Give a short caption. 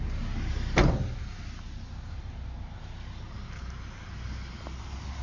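Volkswagen Crafter's diesel engine idling steadily while still cold.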